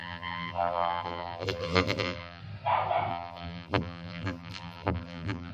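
Metal ladle clinking against a metal cooker pot while stirring thick curry: a few sharp clinks in the second half. Earlier, a longer pitched animal call sounds in the background.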